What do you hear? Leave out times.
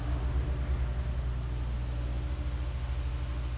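A steady low engine-like hum with a few held tones runs throughout.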